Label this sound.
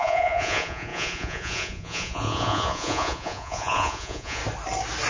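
dog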